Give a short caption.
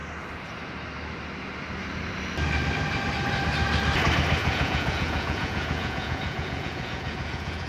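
A heavy vehicle passing on the road close by.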